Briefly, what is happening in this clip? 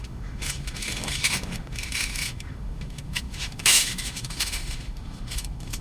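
Metal hose clamps clinking, rattling and scraping as they are handled and tightened around a carbon-fibre exhaust guard and a motorcycle's exhaust header pipe: irregular sharp metallic clicks and jingles.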